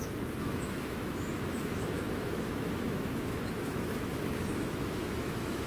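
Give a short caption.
Steady low outdoor rumble, with faint, brief high chirps of small songbirds scattered through it.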